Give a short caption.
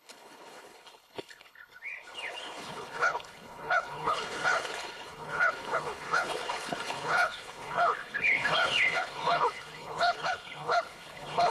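A flock of Canada geese honking.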